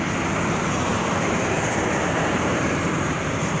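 Heavy rain falling, a steady even hiss with no breaks.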